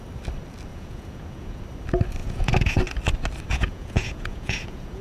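Handling noise on the camera: a quick run of sharp clicks and knocks starting about two seconds in and lasting a couple of seconds.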